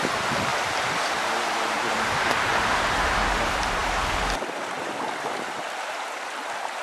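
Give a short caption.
A vehicle driving through a shallow, stone-bottomed creek: a steady rush of water churned up by the tyres, with low knocks from the bumpy ride over the creek bed.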